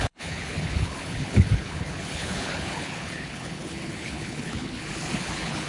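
Steady wash of sea surf on a sandy shore, with wind on the microphone. The sound cuts out for an instant just after the start.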